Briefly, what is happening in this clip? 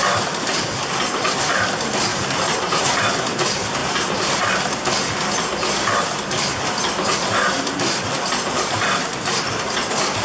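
Row of automatic platen letterpress printing presses running, a steady dense mechanical clatter of many quick clicks and clanks.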